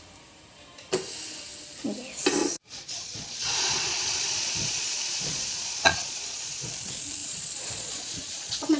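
A plastic spatula knocks and scrapes a few times against a non-stick pan. After a brief break, pancake batter poured onto the hot greased pan sizzles steadily, with one sharp tap about six seconds in.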